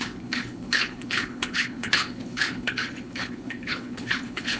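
Hand-twisted pepper grinder cracking peppercorns: a steady run of dry crunching clicks, about five or six a second, over a steady low hum.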